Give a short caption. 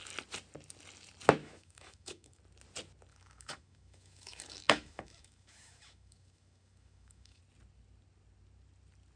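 Hands kneading and squeezing glossy pink slime mixed with foam beads, sequins and glitter: sticky crackles, squelches and sharp pops from the slime.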